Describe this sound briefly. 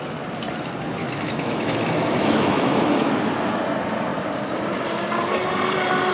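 Brushless electric motor of an RC offshore twin-hull catamaran running at speed on 6S power: a whine that rises and falls in pitch with the throttle, over the hiss of hull and spray.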